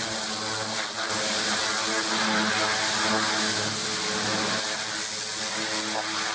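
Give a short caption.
High-pressure water jet hissing steadily as it blasts caked mud off a tank's hull and tracks, over the even drone of an engine running.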